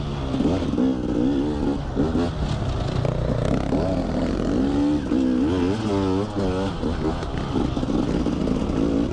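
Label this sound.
dirt bike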